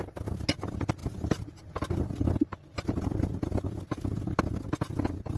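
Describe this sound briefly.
Cleaver chopping on a wooden cutting board.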